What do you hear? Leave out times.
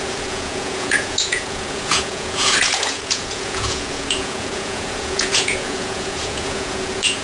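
A Savannah cat's paws splashing in shallow water in a bathtub as it paws at goldfish: scattered small splashes, drips and taps at irregular intervals, over a steady hum.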